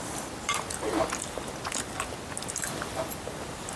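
Toddler chewing a mouthful of food: quiet, wet mouth sounds with a few small clicks, the clearest a little under a second in.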